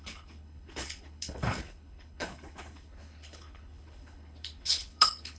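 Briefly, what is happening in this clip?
Metal chopsticks and spoon clinking against ceramic bowls and plates while eating, in scattered sharp clicks.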